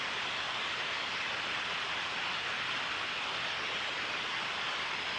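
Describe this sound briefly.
Steady rush of flowing water, even and unbroken, with a faint high thin whine that fades in and out.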